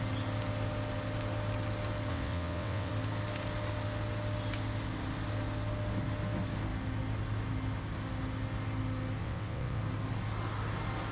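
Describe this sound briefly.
Cat 335 Next Gen excavator running steadily under work, its diesel engine humming with a hydraulic whine.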